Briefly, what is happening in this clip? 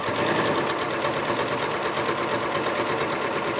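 Computerized sewing machine with a walking foot stitching through quilt layers.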